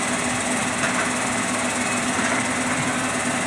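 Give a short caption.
Hitachi EX200-1 hydraulic excavator's diesel engine running steadily under working load with a constant low hum, as the machine dumps a bucket of soil into a dump truck.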